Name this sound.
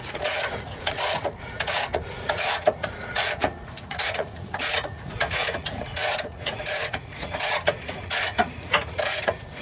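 ratchet wrench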